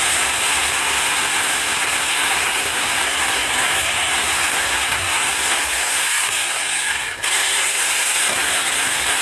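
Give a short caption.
Saker 4-inch 20-volt cordless mini electric chainsaw cutting thin rounds off an oak log, its chain running steadily through the wood.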